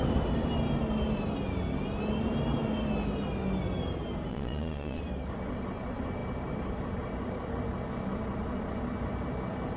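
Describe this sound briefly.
Interior sound of a 1999 Mercedes-Benz O405NH bus under way, its engine and drivetrain running.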